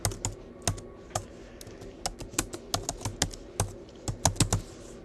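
Typing on a computer keyboard: a quick, uneven run of key clicks, some struck harder than others, stopping about a second before the end.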